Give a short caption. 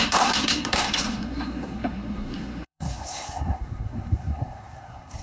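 A refrigerator door dispenser running with a steady hum as a dog works it.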